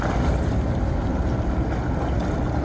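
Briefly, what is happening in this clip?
Steady low rumble of wind on the microphone, with a faint wash of calm sea.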